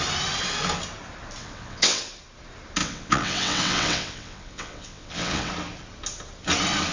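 Small cordless 12-volt power driver run in several short bursts of about a second each, with a sharp metal click between them, while bolts are run out of a transmission case.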